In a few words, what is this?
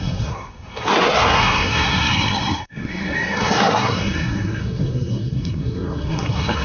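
waves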